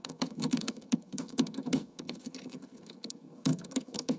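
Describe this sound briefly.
Two flathead screwdrivers clicking and scraping against the steel retaining clip and lock plate of a steering column as the clip is pried at, in quick irregular clicks.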